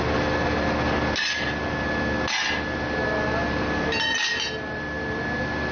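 Metal pieces clinking against each other with a bright ringing tone: two single clinks, then a quick cluster of three or four a little later, over a steady workshop machine hum.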